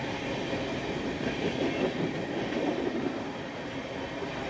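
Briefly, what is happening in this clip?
Freight train of tank cars rolling past.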